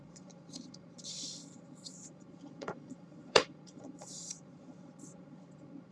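Bone folder rubbed along a strip of kraft cardstock to crease the fold: a few short scraping strokes, with two sharp taps around the middle.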